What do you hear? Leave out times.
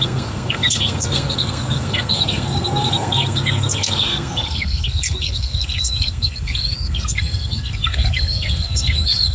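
Four-day-old king quail chicks peeping: a steady run of short, high peeps, each rising and falling in pitch.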